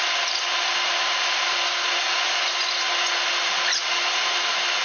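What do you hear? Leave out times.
Steady mechanical whir and hiss with several unchanging tones, like machinery running continuously.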